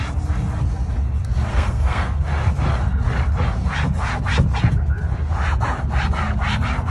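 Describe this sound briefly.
A cloth rubbing back and forth over a pleated vinyl door panel.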